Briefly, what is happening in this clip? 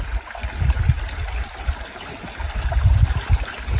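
Small woodland creek trickling and splashing steadily over a low rock ledge into a shallow pool: an even hiss of running water.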